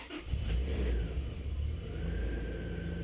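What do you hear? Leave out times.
Car engine started.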